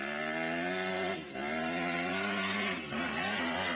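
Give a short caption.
250cc four-stroke single-cylinder motocross bike engine revving hard, its pitch climbing and dropping again and again as the rider works the throttle and shifts through the sand.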